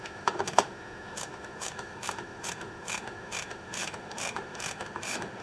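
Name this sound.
ratchet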